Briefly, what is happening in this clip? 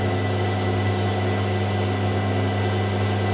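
Lapidary grinding machine running steadily with a low hum while an opal on a dop stick is held against its wet spinning wheel to grind a dome.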